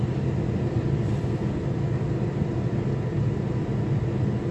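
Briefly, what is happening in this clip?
Steady low engine rumble heard inside a pickup truck's cab as it rides a car ferry across the river.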